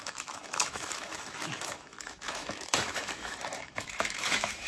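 Clear plastic zip-lock bag crinkling and crackling as hands handle it and work its seal open.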